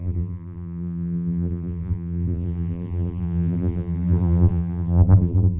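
A motor vehicle's engine accelerating, its note climbing in stages as it shifts up through the gears. Wind buffets the microphone near the end.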